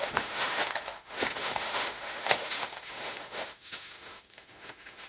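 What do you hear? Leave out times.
Plastic packaging of a diamond painting kit crinkling and rustling as it is handled.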